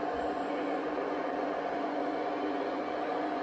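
Radio-controlled scale Volvo EC480 excavator working its boom, arm and bucket, its drive making a steady mechanical hum with a constant whine.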